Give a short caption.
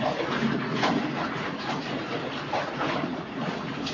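Wet clothes being lifted, sloshed and dropped by hand in a plastic basin of soapy water, with irregular splashes and water streaming off the fabric.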